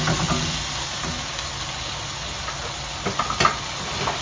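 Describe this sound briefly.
Cold mixed vegetables (corn, peas, carrots, onion) sizzling in hot oil in a wok, stirred with a wooden spatula that scrapes and taps against the pan.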